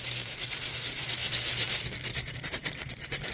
Sound effects > Objects / House appliances
Chess pieces rattling.